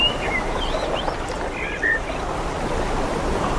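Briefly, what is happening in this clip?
Wind blowing in gusts that swell and ease, with faint, scattered bird chirps over it.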